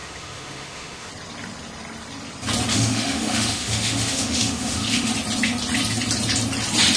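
Kitchen tap running into a stainless steel sink, the stream splashing over hands being washed under it. It comes in suddenly about two seconds in, after a quieter steady hiss.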